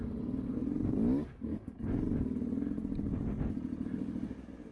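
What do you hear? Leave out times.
Two-stroke enduro dirt bike engine running under riding load on a rough trail, its note rising and falling with the throttle, with knocks and rattles from the bike over bumps.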